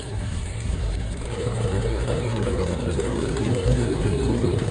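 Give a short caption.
Vehicle driving, heard from inside the cabin: a steady low engine and road rumble.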